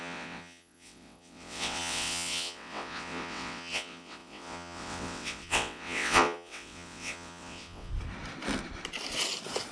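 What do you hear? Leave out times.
Handling noise while a tape measure is run along an aluminium cart frame: rustling and shuffling with scattered light metal clinks and taps.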